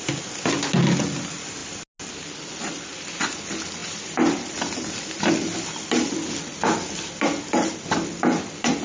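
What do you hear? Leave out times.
Chopped bitter gourd (karela), onion and spices frying in oil in a non-stick pan, with a steady sizzle.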